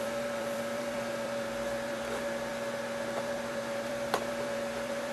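Steady electrical or machine hum with a faint hiss, holding two steady tones, like a computer's fan and mains hum picked up by the microphone. One short click comes about two-thirds of the way through.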